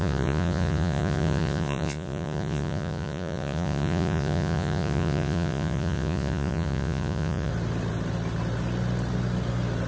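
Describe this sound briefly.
Rayco RG100X stump grinder running hard while its cutter wheel grinds an oak stump. The engine note dips and recovers several times under the load.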